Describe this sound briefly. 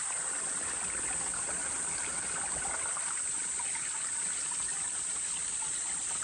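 Steady high-pitched insect chorus.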